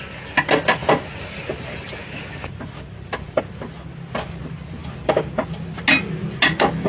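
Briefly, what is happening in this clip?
Scattered metallic clicks and clinks of a 14 mm socket wrench on the engine-mount bolts as they are worked loose.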